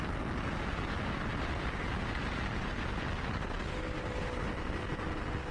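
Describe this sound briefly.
Loud, steady wind rush on the microphone at highway speed on a 2023 Yamaha R1, with the bike's inline-four engine running steadily beneath it.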